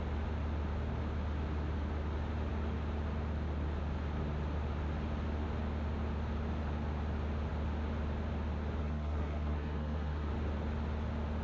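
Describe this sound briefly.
A Cessna light aircraft's piston engine and propeller running steadily in flight, heard from inside the cockpit with a low drone and constant airflow noise.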